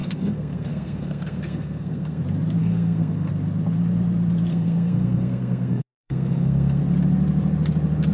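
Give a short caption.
BMW E39 520i's M54 inline-six idling steadily through straight-piped stainless exhaust with two resonators.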